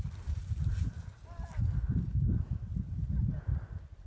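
Distant horse galloping, its hoofbeats mixed with low wind rumble on the microphone. A short distant call is heard about one and a half seconds in.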